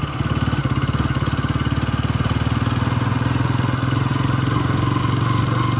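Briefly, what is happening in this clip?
Motorcycle engine running steadily while riding.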